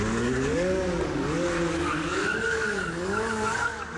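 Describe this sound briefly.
McLaren supercar's twin-turbo V8 revving up and down over and over while its rear tyres squeal and skid through donuts.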